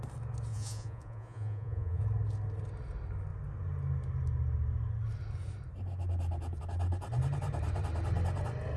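A small metal jewellery piece being rubbed across a black touchstone to leave a streak for testing whether it is silver: a dry, scratchy rubbing made of many quick strokes, which come thickest in the last few seconds, over a low rumble of the stone shifting on the table.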